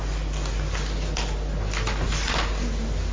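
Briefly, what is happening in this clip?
Steady electrical mains hum with scattered light clicks and knocks of objects being handled.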